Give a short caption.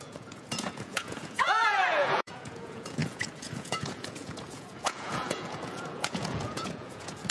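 Badminton rally: rackets striking the shuttlecock in sharp clicks, with shoes squeaking on the court mat.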